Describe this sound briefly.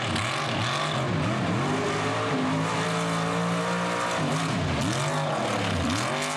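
Mega truck engine running hard through a run on a dirt track, loud throughout, its pitch rising and falling again and again as the throttle is worked.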